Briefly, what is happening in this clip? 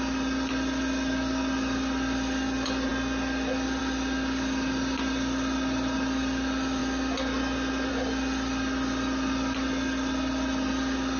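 DoALL automatic surface grinder running.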